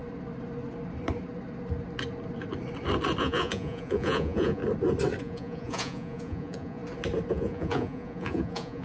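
Knife sawing through crispy air-fried chicken breast and scraping against a ceramic plate, a fork pinning the meat, with scattered clicks of cutlery on the plate. The sawing is loudest about two and a half seconds in and runs for a couple of seconds.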